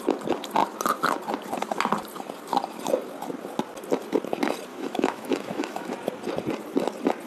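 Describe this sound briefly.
White slate pencils being bitten and chewed.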